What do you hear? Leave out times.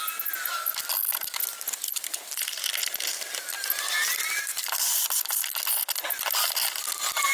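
Hand tools scraping and prying at the crimped metal end cap of a Trustfire 18650 lithium-ion cell: a dense run of small clicks and metal scraping, with thin squeaks that slide up and down in pitch.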